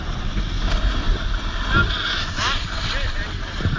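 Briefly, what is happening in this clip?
Snowboard sliding and carving over packed, groomed snow, with wind buffeting the action-camera microphone in uneven swells.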